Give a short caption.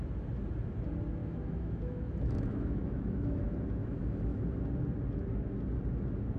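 Steady road and engine noise inside a car cruising at highway speed, strongest in the low rumble of tyres on asphalt.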